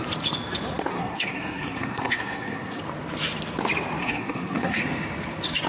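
Tennis rally on an indoor hard court: sharp pops of rackets striking the ball about every second or so, with ball bounces and sneakers squeaking on the court. The loudest squeak comes near the end.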